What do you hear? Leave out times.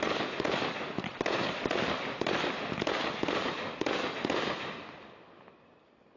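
Brothers Fireworks 'Global Warmer' 24-shot 500-gram cake firing.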